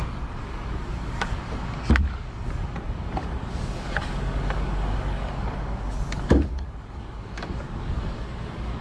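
Utility truck engine running steadily under the raised work platform, with four sharp knocks spaced a few seconds apart.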